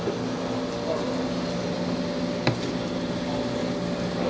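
Steady mechanical hum of a store's background machinery, with two short clicks, one about halfway through and one near the end.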